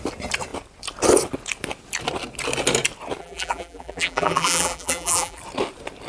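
A person chewing crunchy food close to a clip-on microphone, with irregular crunches and bites.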